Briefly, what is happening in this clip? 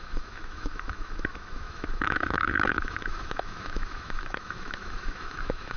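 Steady rain.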